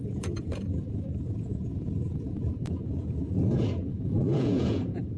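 Car engines rumbling steadily, with two short revs about three and a half and four and a half seconds in, the pitch rising and falling back.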